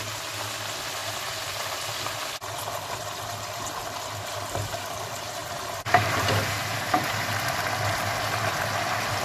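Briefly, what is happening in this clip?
Vegetables sizzling in oil in a frying pan as a wooden spoon stirs them, the spoon knocking against the pan now and then.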